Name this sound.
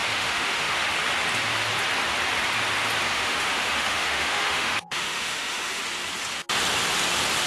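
rain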